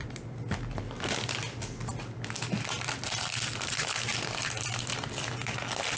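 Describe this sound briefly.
Foil trading-card pack wrappers crinkling and tearing as packs are ripped open and handled, in spells of crackling with short quieter gaps.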